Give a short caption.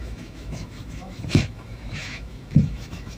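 An eraser rubbing over drawing paper, faintly, to remove pencil lines.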